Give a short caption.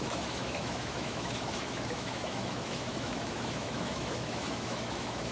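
A kitchen knife slicing through smoked pork ribs and knocking a few times against a plastic cutting board, over a steady rushing background noise.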